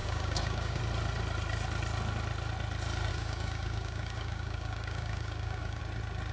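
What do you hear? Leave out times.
Al-Ghazi tractor's diesel engine running steadily under load as it pulls a seed drill, slowly growing fainter as it moves away.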